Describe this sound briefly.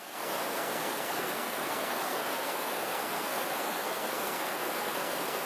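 Shallow mountain river rushing over boulders and cobbles in small rapids.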